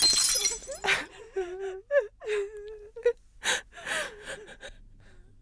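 A loud smash of something breaking and shattering, with a shorter crash about a second later. Then a woman gasps and whimpers in short, wavering cries, broken by another sharp noise near the middle.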